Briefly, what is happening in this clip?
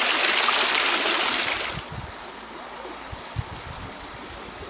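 Creek water running. A faint steady rush to begin with.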